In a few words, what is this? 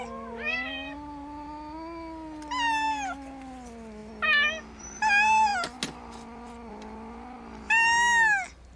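kitten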